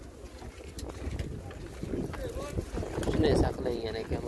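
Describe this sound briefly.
Indistinct voices of people talking in the background, with a low, uneven outdoor rumble underneath.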